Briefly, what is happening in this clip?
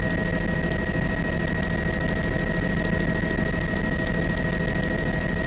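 Helicopter's turbine engine and rotor running steadily, heard on board: a constant drone with a steady high whine over it.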